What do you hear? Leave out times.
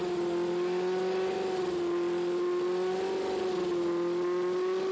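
A Formula Student race car's four-cylinder engine running at a steady, held speed with a slight waver in pitch, during its first runs while being mapped.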